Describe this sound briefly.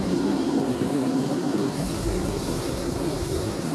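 Spray booth extraction fan running steadily, with stretches of hiss from an air spray gun spraying gold paint.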